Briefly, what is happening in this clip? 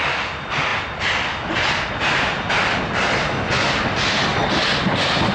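Steam locomotive hauling passenger coaches past.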